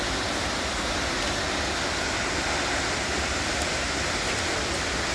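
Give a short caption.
Steady, even rush of the Krimml Waterfalls, the noise of a large mass of falling water and spray.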